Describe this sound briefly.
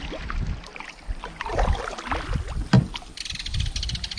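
A canoe being paddled: quiet water sounds and scattered light knocks.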